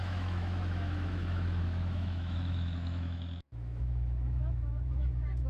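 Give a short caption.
A passenger vehicle's engine running with a steady low drone.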